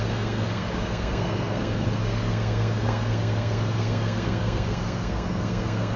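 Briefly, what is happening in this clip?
Sinker EDM machine running during a burn, its electrode submerged in dielectric oil: a steady low hum with an even hiss over it.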